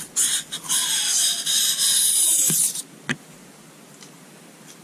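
A yellow strip wrapped around a crankshaft journal being pulled and peeled off: a rasping screech in a few short bursts, then a longer, louder one with a squeal falling steadily in pitch. It is followed by a single sharp click about three seconds in.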